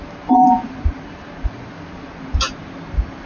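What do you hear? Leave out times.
Scattered low knocks and a few sharp clicks over a faint steady hum.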